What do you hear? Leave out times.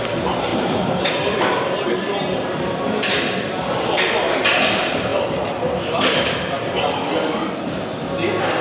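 Metal weight plates on a plate-loaded press machine clinking several times as the arms move through repetitions, over a steady din of indistinct voices in a large gym room.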